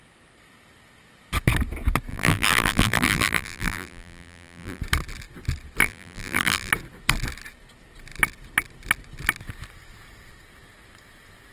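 Hand work at a car's radiator drain petcock and drain bucket: a quick flurry of scrapes and knocks, then a run of separate sharp clicks, as the petcock is worked loose to drain the coolant.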